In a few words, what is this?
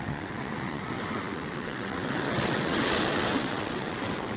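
ocean waves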